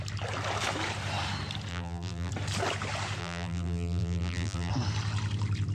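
Creek water sloshing and splashing around people wading chest-deep and pulling at submerged branches, with sharper splashes about half a second in and again near the middle. A steady low hum runs underneath.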